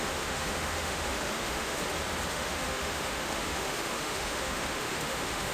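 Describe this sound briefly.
Steady rain falling, an even unbroken hiss with a few faint drop ticks.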